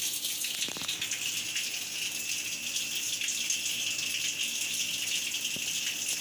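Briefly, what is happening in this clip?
CNC milling machine humming steadily.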